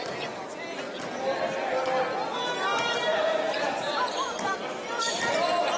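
A basketball being dribbled on a hardwood gym floor, the bounces heard as faint knocks under the steady murmur of spectators' voices in a large gym.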